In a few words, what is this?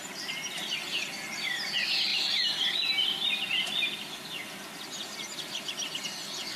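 songbird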